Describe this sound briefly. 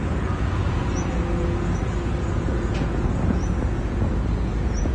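Distant diesel construction machinery running, a steady low rumble, with birds giving short high chirps over it.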